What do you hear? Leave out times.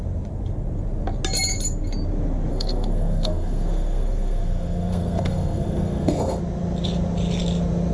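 Low rumble with small clicks and knocks as a disc is changed on an angle grinder.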